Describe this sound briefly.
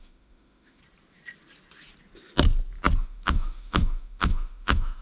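Hatchet chopping at a wooden stake: a few separate knocks.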